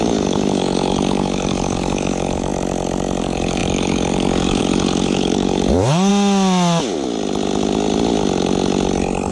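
Freshly rebuilt two-stroke chainsaw cutting steadily under load into the base of a Douglas fir. About six seconds in, the engine note frees up for about a second, rising and falling, then settles back into the cut.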